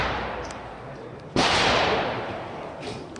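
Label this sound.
gunshot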